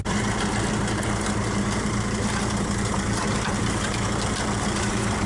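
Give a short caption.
An engine idling steadily, a low even hum, with scattered light clicks over it.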